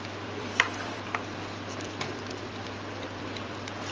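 Steady low hum of room background, with a few faint light clicks about a second in from hands wrapping latex thread around a frozen fish bait.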